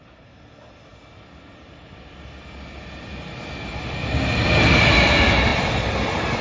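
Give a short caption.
Freight train hauled by a JR Freight EF210 electric locomotive passing through a station at speed.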